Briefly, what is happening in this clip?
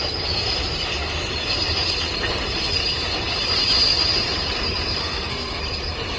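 Freight train wagons rolling past with a steady high-pitched wheel squeal over a low rumble.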